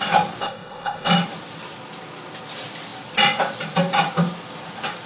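Budgerigar nibbling a sprig of grass: irregular crackly rustles and snaps of the stems, the loudest about three and a half seconds in.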